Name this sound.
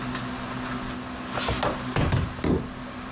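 tools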